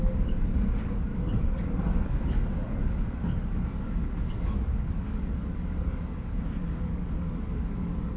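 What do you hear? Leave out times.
PCC streetcar heard from inside the driver's cab, rolling on the rails with a steady low rumble that slowly fades as it slows to a halt.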